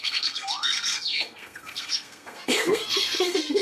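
Pet birds chirping with short high calls. About two and a half seconds in, a louder run of quick, uneven pulsing sound starts and carries on.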